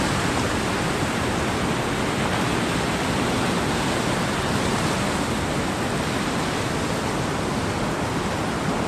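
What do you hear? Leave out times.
Ocean surf washing steadily on a beach: an even rush of water with no distinct single wave breaks standing out.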